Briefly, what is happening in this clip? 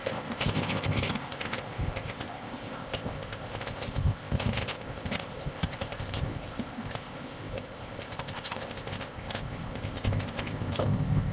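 Scattered light metallic clicks and clinks of small parts and tools being handled while working on a motorcycle engine.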